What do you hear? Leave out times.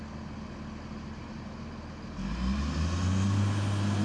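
Caterpillar 938G wheel loader's six-cylinder diesel engine under way.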